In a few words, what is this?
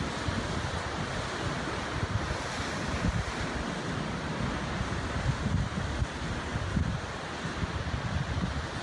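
ocean surf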